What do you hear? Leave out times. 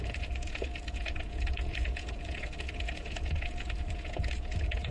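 Underwater ambience picked up by a camera in its waterproof housing: a steady crackle of small irregular clicks and ticks over a low rumble, with two faint steady hums.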